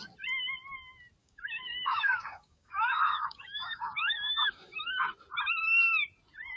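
A predator call playing a string of about eight short, whiny animal cries, each rising and falling in pitch, with short gaps between them.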